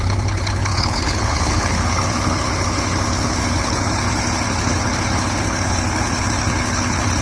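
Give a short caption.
2012 Mack MP7 10.8-litre inline-six turbo-diesel engine running.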